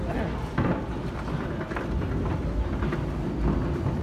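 Steady low rumble of a long Metro station escalator running downward, with a short knock just under a second in.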